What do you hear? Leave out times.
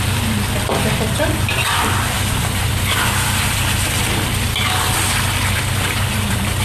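Chicken in a thick, reduced red chilli gravy sizzling in a metal wok as a metal ladle stirs it through, with a few sharp knocks and scrapes of the ladle against the pan.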